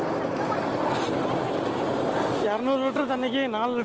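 A steady noisy background, then about two and a half seconds in a person's voice comes in, with long wavering tones.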